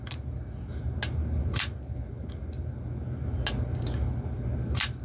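Zero Tolerance 0452CF framelock folding knife being snapped open and shut, giving sharp metallic clicks a second or so apart as the blade pops off the detent and the titanium lockbar snaps into place, the blade swinging on ceramic pivot bearings. The lockbar has just been tuned, and the lockup still has a tiny bit of lockstick.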